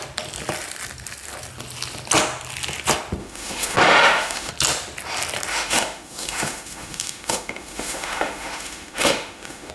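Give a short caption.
Slime with foam beads being stretched, squished and kneaded by hand in a glass dish: crackling, crunching and sticky squishes, with scattered sharp knocks and clicks against the glass. Several louder crunches stand out.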